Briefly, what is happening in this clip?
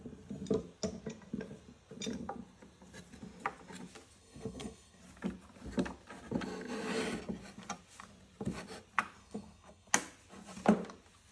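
Piher Maxipress M sliding bar clamps being fitted and tightened on wooden blocks: the jaws scrape and click along the steel bars, and the clamps and blocks knock against the wooden bench.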